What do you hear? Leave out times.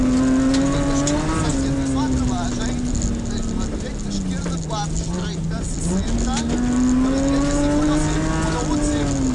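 Rally car engine heard from inside the cabin, revving hard and changing gear: its pitch climbs and drops sharply again and again through the gears. Gravel clatters against the car's underside.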